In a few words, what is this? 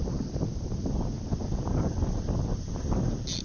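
wind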